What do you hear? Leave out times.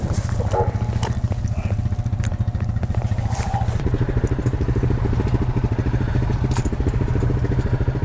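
Vehicle engine running steadily, a loud low drone.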